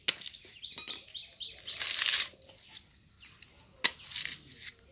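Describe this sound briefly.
A mature coconut's fibrous husk being split and stripped with a machete: sharp knocks of the blade into the husk, scattered through.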